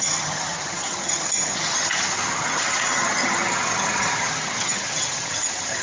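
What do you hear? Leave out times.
Hands peeling the skin off a green vegetable.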